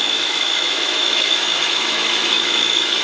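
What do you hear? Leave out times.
Milling machine running, its slot drill cutting down the brass screw heads in a Hart-Parr tractor carburettor.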